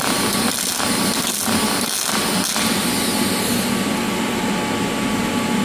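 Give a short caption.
TIG welding arc on brass, pulsed by hand.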